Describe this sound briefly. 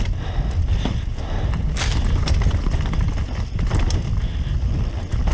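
Mountain bike descending a rough dirt and rock trail: tyres rolling and crunching over the ground and the bike rattling and clattering over rocks and ruts, with steady wind rumble on the microphone.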